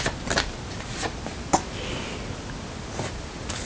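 Goddess Oracle deck cards being handled and dealt: a few sharp flicks and taps as a card is drawn off the deck and laid in the spread, four in the first two seconds and a couple more near the end.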